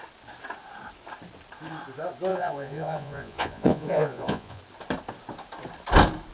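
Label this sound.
voice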